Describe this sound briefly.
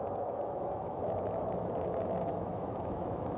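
F-104 Starfighter's J79 turbojet running with its afterburner lit on the takeoff run.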